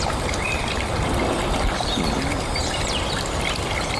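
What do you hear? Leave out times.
Small rocky stream pouring and trickling down a short cascade over stones, a steady splashing rush of water.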